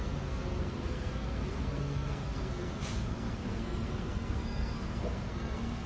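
Inside a 2008 New Flyer C40LFR natural-gas city bus: a steady engine and road rumble, with a short sharp hiss of air from the bus's air system about two and a half seconds in.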